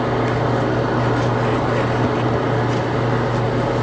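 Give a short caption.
A steady mechanical hum of room noise.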